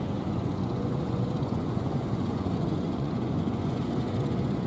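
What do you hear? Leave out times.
Steady rushing roar of strong onshore wind and breaking surf, unbroken and even in level throughout.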